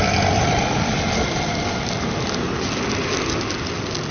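Plastic courier mailer crinkling and rustling as it is torn open and pulled apart by hand, loudest in the first second.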